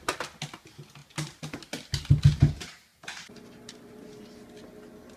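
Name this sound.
dog claws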